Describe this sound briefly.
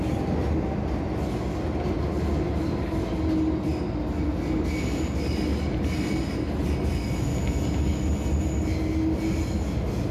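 MTR M-Train (Metro Cammell electric multiple unit) heard from inside a passenger car as it runs through the tunnel, with a steady loud rumble of wheels on rail.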